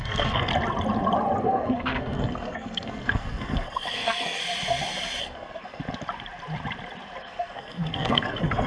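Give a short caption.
A scuba diver breathing through a regulator underwater.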